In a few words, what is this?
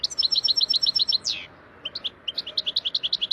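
goldfinch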